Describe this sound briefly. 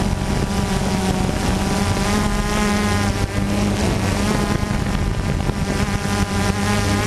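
Multirotor drone's electric motors and propellers buzzing steadily while it hovers: a constant low hum with higher tones that waver slightly in pitch as the motors adjust.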